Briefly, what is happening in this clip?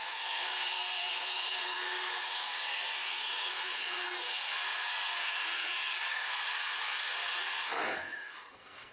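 Corded power tool held in a vertical guide stand, boring into an MDF board.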